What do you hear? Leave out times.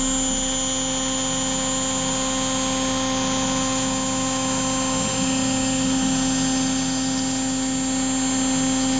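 CNC router spindle running with an end mill cutting a pocket in delrin (acetal plastic): a steady high whine with several fixed tones underneath.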